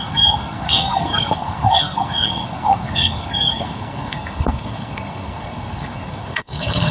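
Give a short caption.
Pandan leaves frying in oil in a pan over a campfire, a faint sizzle.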